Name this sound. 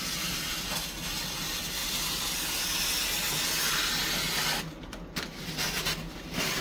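scissors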